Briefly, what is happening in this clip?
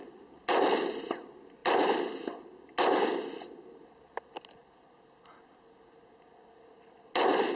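Rifle shots from an SKS semi-automatic rifle, each a sharp crack with a short ringing tail.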